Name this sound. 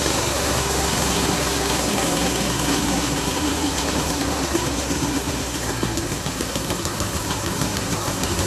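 lawnmower engine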